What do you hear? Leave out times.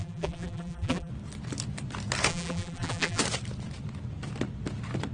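Plastic shrink wrap crinkling and card boxes being handled, in scattered sharp crackles and clicks, over a faint steady low hum.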